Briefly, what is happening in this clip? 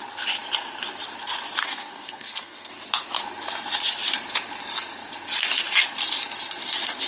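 Origami paper being folded and pinched into a box shape by hand.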